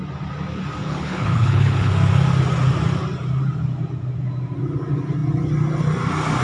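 A motor vehicle going by close at hand, its low engine hum and tyre noise swelling twice, once about one and a half seconds in and again near the end.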